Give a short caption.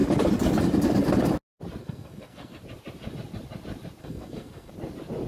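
A railway carriage running along the line.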